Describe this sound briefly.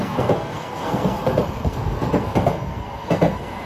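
JR East E657 series electric train passing through a station at speed, its wheels knocking in rapid, irregular clacks over the rail joints above a steady running rumble.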